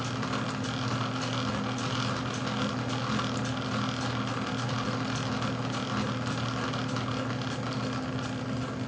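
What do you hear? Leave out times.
Small mid-1800s horizontal steam engine with a governor-controlled rotary valve running steadily: a low, even hum with faint, irregular light ticks.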